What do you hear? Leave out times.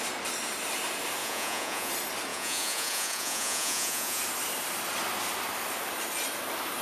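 Double-stack intermodal freight cars rolling steadily past: continuous rumble and clatter of steel wheels on the rails.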